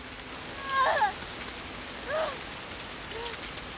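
Heavy rain falling steadily, with three short wailing cries that each rise and fall in pitch, about a second apart.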